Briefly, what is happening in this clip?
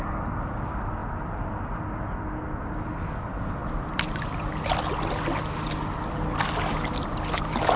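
Kayak paddle strokes.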